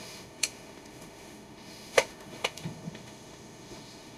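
A few sharp metallic clicks and taps, the loudest a little over one and a half seconds in, as the long through-bolts are fitted into the electric starter motor's metal housing.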